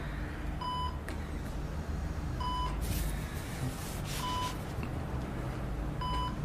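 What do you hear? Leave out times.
Hospital bedside patient monitor beeping.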